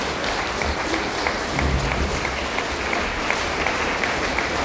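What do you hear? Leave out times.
Audience applauding steadily after a string quartet performance.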